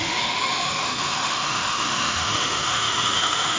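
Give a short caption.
Espresso machine steam wand hissing into a metal jug to heat water for sugar syrup.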